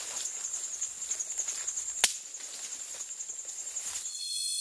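Tropical rainforest insects trilling steadily, a thin high-pitched pulsing buzz, with a single faint click about two seconds in. Near the end the insect sound changes to several steady high tones at once.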